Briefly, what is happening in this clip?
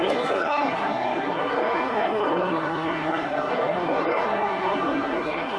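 Christchurch Priory's church bells being change-rung, a continuous even succession of bell strikes at many pitches, heard from the ringing chamber beneath them.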